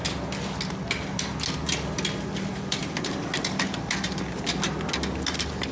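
Footsteps climbing concrete stairs: boot heels and a small child's shoes striking the steps in sharp, irregular clicks that start about a second in, over a steady low hum.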